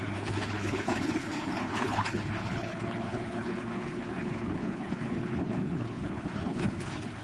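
An engine running steadily under a low, even hum, with a few short knocks and clicks over it.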